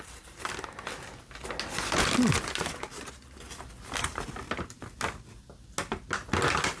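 Packing material rustling and crinkling in irregular handfuls as items are pulled out of a mailed box, with scattered small clicks. A man gives a short hum about two seconds in.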